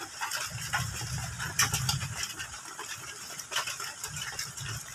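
A person chewing a mouthful of catfish, with wet lip smacks and scattered sharp mouth clicks over a low murmur of chewing.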